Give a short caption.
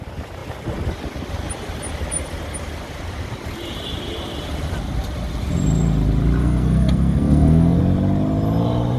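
A car engine accelerating hard past the camera in city traffic.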